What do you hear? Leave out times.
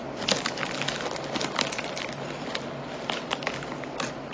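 A person biting and chewing Brim's oven-baked crunchy cheese curls.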